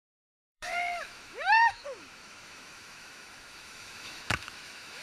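Whitewater rapids rushing and splashing around a raft, starting suddenly about half a second in, with rafters yelling in high rising-and-falling shouts, the loudest about one and a half seconds in and more near the end. A single sharp knock comes shortly before the end.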